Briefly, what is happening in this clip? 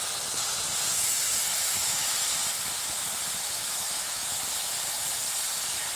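A red-hot rock dropped into water in a birch bark bowl, hissing steadily and loudly as the water flashes to steam around it.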